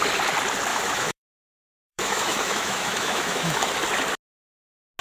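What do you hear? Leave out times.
Shallow rocky stream flowing over and between stones, a steady wash of running water.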